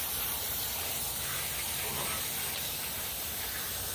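Water spraying steadily from a garden-hose spray wand onto a wet puppy's coat and a wooden deck, a constant hiss.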